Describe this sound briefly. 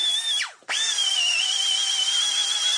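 Air-powered right-angle die grinder with a small abrasive disc grinding down welds on a steel car frame: a high, steady whine.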